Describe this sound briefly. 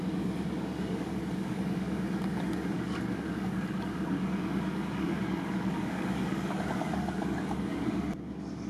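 Off-road vehicle's engine running steadily at low speed as it creeps through deep mud, heard close up from its open side door.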